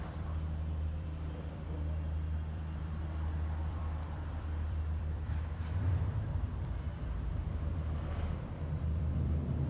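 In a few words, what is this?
vehicle engine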